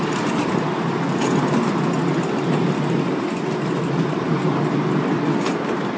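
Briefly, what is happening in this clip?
Ride-on miniature railway train running along its track, heard from a passenger carriage: a steady rumble of wheels on rails with occasional light clicks.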